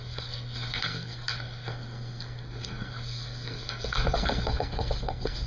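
Folded origami paper being handled against a wooden tabletop: soft rustles and light taps as the model is flipped over, then a quick run of scratchy rubbing strokes about three and a half seconds in as it is pressed flat. A low steady hum runs underneath.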